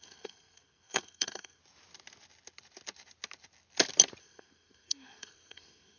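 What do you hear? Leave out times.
Thin puddle ice cracking and snapping as it is broken by hand.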